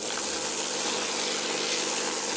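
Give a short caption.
Kärcher K2 electric pressure washer running, its motor humming steadily under the hiss of the water jet striking a mossy rock.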